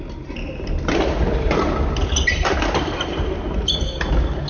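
Badminton rackets hitting shuttlecocks in sharp, echoing knocks, the loudest about two and a half seconds in, with short high squeaks of court shoes on the wooden gym floor.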